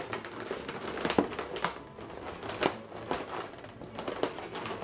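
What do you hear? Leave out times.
Inflated latex twisting balloons rubbing against each other as they are handled and wrapped round, giving an irregular run of squeaky crackles and rubs.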